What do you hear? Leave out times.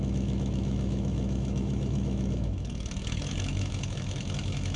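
An engine idling steadily.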